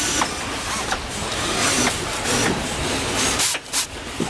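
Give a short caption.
Factory hinge assembly.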